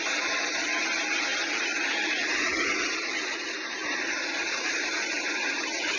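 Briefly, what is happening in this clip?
Jet aircraft engine running on the apron: a steady, loud rushing hiss that holds without a break.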